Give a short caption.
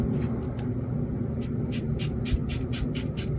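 Pen strokes scratching on drawing paper as a comic drawing is inked.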